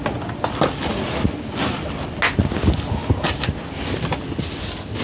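Irregular rustling, scuffs and small sharp clicks of leaves and litter being picked up off bare dirt and handled into a woven sack, with footsteps on the earth; the sharpest click comes about two seconds in.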